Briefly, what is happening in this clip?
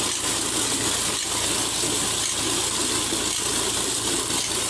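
Fiat 480 tractor's diesel engine running steadily, driving two tubewell pumps by long belt and shaft, with a low hum throughout. Over it is the steady rush of water gushing from a 7-inch delivery pipe into a concrete tank.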